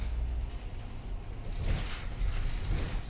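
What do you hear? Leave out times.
Interior of a moving MAN double-decker city bus heard from the upper deck: a steady low engine and road rumble.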